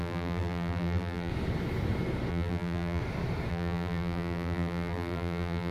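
Diesel engine of a MAN TGX 18.440 truck idling steadily, heard from inside the cab as an even low rumble.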